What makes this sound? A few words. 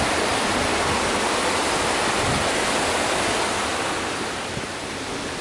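waterfall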